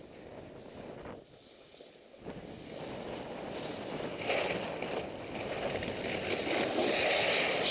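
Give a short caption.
Skis sliding and scraping over packed snow, with wind rushing over the microphone.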